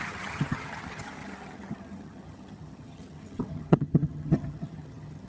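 Audience applause dying away over the first two seconds, then a short cluster of knocks and thumps about four seconds in, the loudest sound here.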